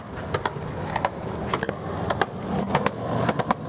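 Skateboard wheels rolling over rough concrete: a steady rumble with irregular sharp clicks as they cross cracks and grit.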